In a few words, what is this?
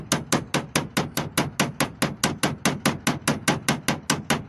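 hammer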